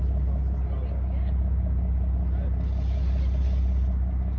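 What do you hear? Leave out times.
Boat engine running steadily, a low even hum.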